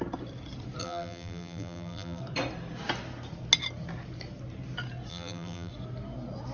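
Restaurant dining-room ambience: a steady low hum and faint voices, with a few sharp clinks of a metal fork against a plate.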